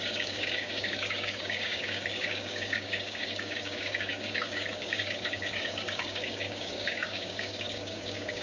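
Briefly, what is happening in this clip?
Food frying in hot oil in a wok, a steady sizzle with dense crackling. A steady low hum runs underneath.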